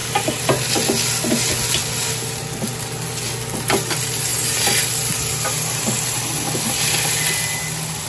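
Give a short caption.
Food sizzling in a Ninja Foodi indoor grill over the steady hum of its convection fan.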